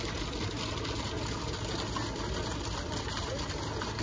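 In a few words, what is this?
fountain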